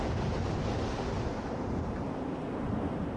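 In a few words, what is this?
wind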